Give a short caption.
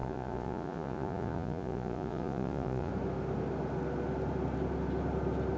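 Diesel engine of a KiHa 110-series railcar, heard from inside the car, accelerating as the train pulls away from a station.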